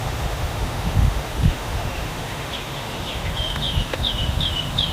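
A songbird singing a quick series of short, falling chirps, most of them in the second half, over a low, uneven rumble of wind on the microphone.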